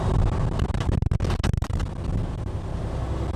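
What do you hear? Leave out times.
Semi truck's diesel engine running while driving, heard with road noise inside the cab.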